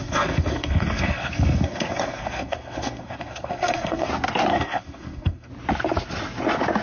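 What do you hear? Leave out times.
Hands opening a small cardboard box of trading cards: irregular clicks, creases and scraping rustles as the flaps are worked open and the stack of cards is slid out.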